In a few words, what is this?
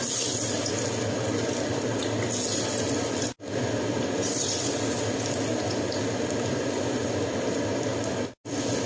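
frying oil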